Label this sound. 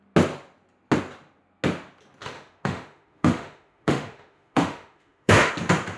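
suitcase impact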